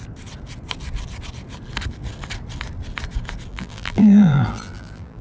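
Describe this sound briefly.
Small brass wire brush scrubbing the steel turret of a Hardinge HC chucker lathe wet with Hoppe's No. 9 solvent, in quick, irregular scratching strokes.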